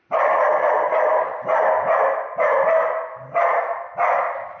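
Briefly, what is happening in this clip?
Dachshunds barking in play: about a dozen sharp barks in uneven bursts.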